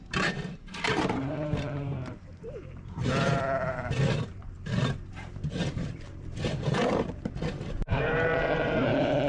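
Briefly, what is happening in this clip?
Sheep in a flock bleating, many calls in quick succession.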